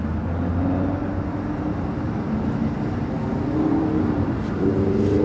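Road traffic: a steady low rumble of passing vehicles, with an engine's note rising in pitch about five seconds in as a vehicle accelerates.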